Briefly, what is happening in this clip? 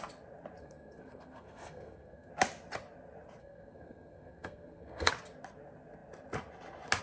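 Irregular clicks and taps of a small cardboard toy box and its tightly fitted packaging being handled and opened.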